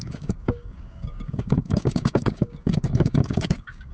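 Metal fork mashing firm butter in a glass bowl: a single click, then from about a second and a half in a fast run of knocks and clinks as the tines strike the bowl.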